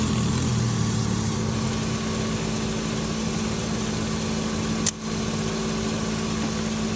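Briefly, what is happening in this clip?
Pickup truck engine idling steadily, an even hum.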